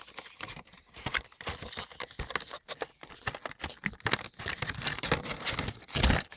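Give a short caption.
Cardboard Funko Pop box being handled and opened.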